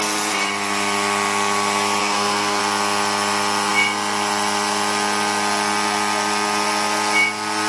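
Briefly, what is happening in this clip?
Automatic key-cutting machine running, its cutter spindles giving a steady hum with several held tones.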